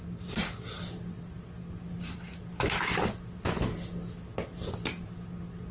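Pages of a paper instruction booklet being handled and turned: a sharp tap under half a second in, then a few short papery rustles between about two and a half and four and a half seconds in.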